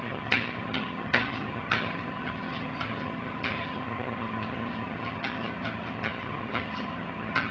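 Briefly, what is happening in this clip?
A hand tool knocks and scrapes against glazed ceramic wall tiles as grout is worked into the joints. It makes scattered sharp clicks.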